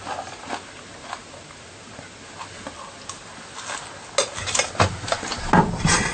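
A metal fork clicking and scraping against a camp bowl as salad is stirred and eaten. Light, scattered clicks come first; in the last two seconds there is a denser, louder clatter.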